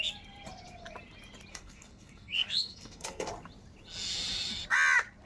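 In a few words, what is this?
crow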